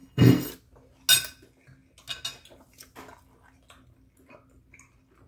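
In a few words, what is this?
spoon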